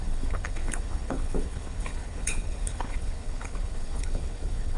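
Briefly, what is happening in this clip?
A metal fork clicking and scraping against a ceramic plate as bits of food are picked up, with close-miked chewing in between. A steady low hum runs underneath.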